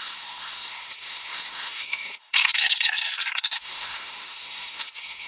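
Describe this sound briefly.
Handheld rotary tool with a small wire brush, running at a steady high-pitched whine while scrubbing rust and dirt off a steel tractor PTO clutch.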